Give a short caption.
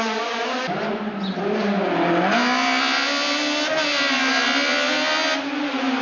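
Small hatchback race car's engine revving hard, its pitch climbing and dropping again and again through tight slalom turns and gear changes, with tyre squeal in the corners.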